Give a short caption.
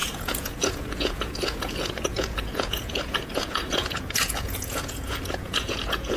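Close-miked chewing and biting of fufu and okra soup with crab, wet mouth sounds broken by many sharp clicks and crunches.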